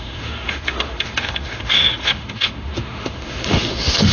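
Irregular small metal clicks and light knocks of 15 mm nuts being run down onto a rear strut's top-mount studs with a hand wrench, with a couple of louder thumps near the end.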